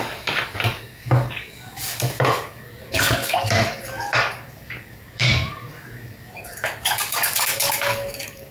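Thick flour-thickened curry simmering in a clay pot, its bubbles bursting in irregular pops and plops, with a quicker run of pops about two-thirds of the way through.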